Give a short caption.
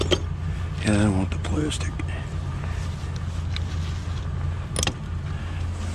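Pieces of scrap steel clinking and clattering a few times as they are handled and set on a plastic trash-cart lid, over a low steady hum from an idling vehicle.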